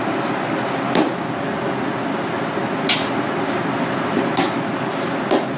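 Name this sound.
clam slap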